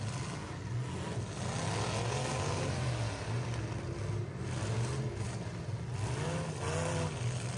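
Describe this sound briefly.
Demolition derby pickup trucks' engines revving hard, the pitch rising and falling again and again as they ram one another, with occasional hits of metal on metal.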